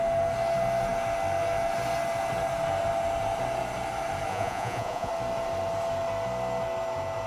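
Vacuum cleaner running steadily with a constant high motor whine, its wand sucking dirt out of a motorcycle engine.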